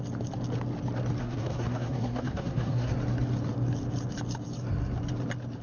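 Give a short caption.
Wire whisk beating thin cake batter in a stainless steel bowl: continuous rapid rubbing and scraping of the wires against the metal, breaking up the lumps. A steady low hum runs underneath.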